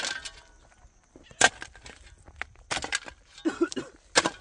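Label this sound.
digging tool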